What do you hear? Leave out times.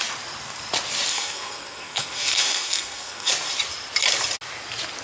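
Scattered crackles and snaps of dry leaves and twigs as baby monkeys scrabble and pick about on the ground.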